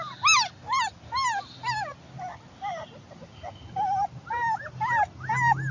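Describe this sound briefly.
A two-week-old pit bull puppy whimpering while being held.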